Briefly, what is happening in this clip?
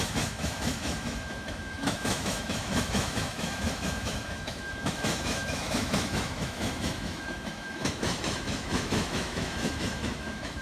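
Freight train of autorack cars rolling past: a steady rumble with the clickety-clack of wheels over the rail joints, and a thin high ring that comes and goes.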